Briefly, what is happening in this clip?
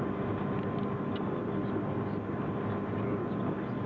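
GoldenPass Panoramic electric train running along the track, heard from inside the passenger car.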